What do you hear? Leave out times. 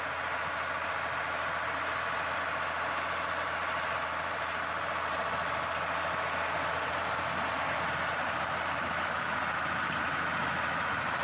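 New Holland TS115 tractor engine running steadily under load while driving a power harrow through the soil, growing gradually louder as it approaches.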